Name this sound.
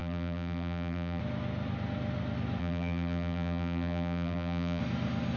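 locomotive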